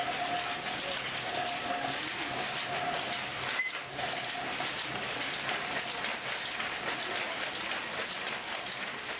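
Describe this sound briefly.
Toyoda Y-type power looms weaving, a dense continuous mechanical clatter of several looms running at once.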